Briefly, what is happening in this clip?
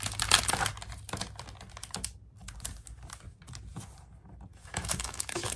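Crinkling and rustling of a thin plastic packet of clear polypropylene sleeves as it is handled and opened, in two long loud stretches.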